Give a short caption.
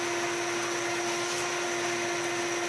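Shop vacuum running steadily with a high motor whine as its hose sucks dirt from a garden tractor's frame.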